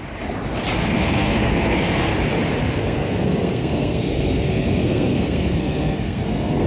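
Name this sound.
sea surf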